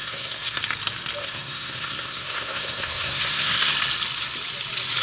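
Hamachi (yellowtail) fish collars sizzling and crackling in hot oil in a frying pan; the sizzle swells louder about three and a half seconds in.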